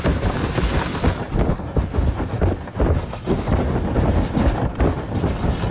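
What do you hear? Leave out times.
Plastic whitewater kayak (LiquidLogic Remix XP9) sliding down a slope of packed snow: a continuous rough scraping hiss from the hull, broken by many small bumps and knocks.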